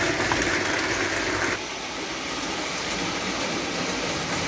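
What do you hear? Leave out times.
Lionel O-gauge model trains running on three-rail metal track.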